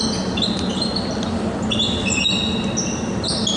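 Small birds chirping: many short, high chirps at several pitches at once, growing busier in the second half, over a steady low hum.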